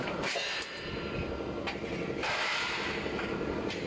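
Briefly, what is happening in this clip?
CNC angle steel punching, marking and shearing line at work: an irregular series of sharp metallic bangs and clanks as the steel angle is struck and handled, some ringing on briefly, over a steady machine drone.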